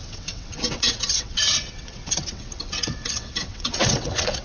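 Spoons, cups and china clinking on a laid table as crockery is handled: a run of short, light clinks and knocks, the sharpest about one and a half seconds in and again near the end.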